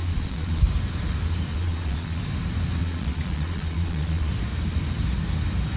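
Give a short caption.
Evening chorus of crickets and other insects, a steady high trilling that does not let up, over a steady low background rumble.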